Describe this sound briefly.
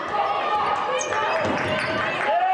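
Basketball game in a reverberant sports hall: the ball bouncing on the hardwood floor amid players' and spectators' calls and shouts.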